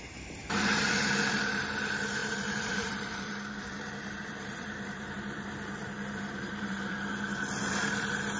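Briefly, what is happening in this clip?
Pressure washer engine running steadily, with the hiss of water from a spinning surface cleaner sweeping a concrete walkway.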